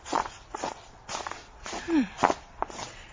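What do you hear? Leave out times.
Footsteps crunching through dry leaf litter and twigs, as a hiker pushes through brush beside a concrete wall.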